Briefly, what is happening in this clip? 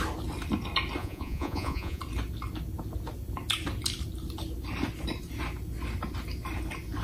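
A person biting into and chewing juicy watermelon close to the microphone: irregular wet crunches and mouth sounds.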